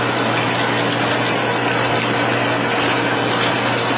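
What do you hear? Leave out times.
Steady rush of churning bath water with a constant low hum underneath, as bubble-bath foam builds up in the tub.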